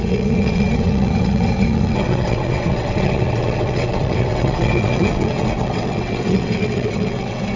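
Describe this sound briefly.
Sea-Doo GTR jet ski engine idling steadily while run on its trailer, flushed through a garden hose.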